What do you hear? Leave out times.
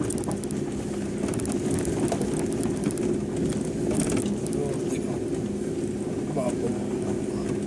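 Car engine heard from inside the cabin.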